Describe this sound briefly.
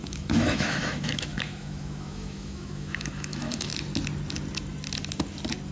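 Cardboard shipping box being handled.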